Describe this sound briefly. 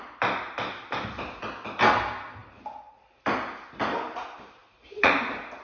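Table tennis rally.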